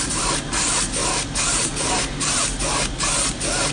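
Paintbrush scrubbing paint back and forth on canvas: a faint, scratchy hiss that breaks briefly at each change of direction, about two to three strokes a second.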